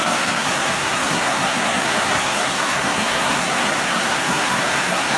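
Shallow rocky stream running over and between boulders: a steady rush of water.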